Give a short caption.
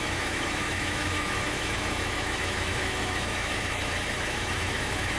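Sawmill machinery running steadily, an even engine-like drone.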